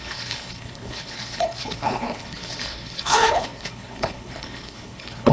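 A newborn baby gives a short, wavering whimper about halfway through, over soft rustling as a disposable diaper is fastened; a single sharp click comes near the end.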